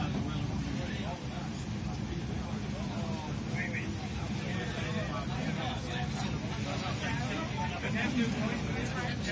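Steady low rumble of a passenger train running slowly into a station, heard from inside the carriage, with faint passenger chatter.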